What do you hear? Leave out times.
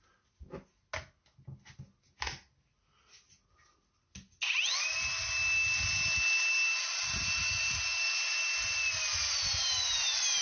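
A cordless brushless 115 mm angle grinder, an INGCO, running with no load, with a high, steady whine. First come a few handling clicks.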